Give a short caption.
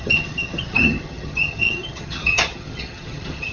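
A marker squeaking on a whiteboard in a string of short, faint, high squeaks as characters are written, with a few light taps.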